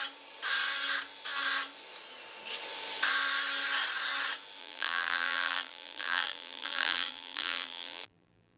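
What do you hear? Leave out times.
Belt grinder running with steel pressed against the belt.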